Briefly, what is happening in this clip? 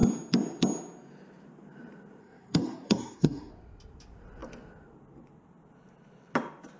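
Hammer blows on a metal punch, driving copper windings out of an electric motor's stator. The blows come as sharp, ringing metallic strikes in quick groups of two to four.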